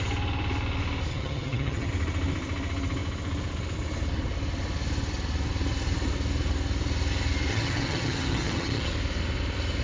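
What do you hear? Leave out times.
Auto-rickshaw engine running as the rickshaw drives along the road, heard from inside with road and wind noise.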